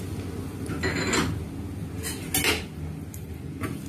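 Steel ladle clinking and scraping against the inside of an aluminium pressure cooker while spices are stirred in oil: a few separate metallic clinks, the loudest about two and a half seconds in.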